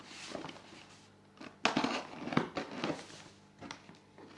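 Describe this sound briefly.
Knife cutting through packing tape on a cardboard box: irregular scraping and crinkling strokes of tape and cardboard.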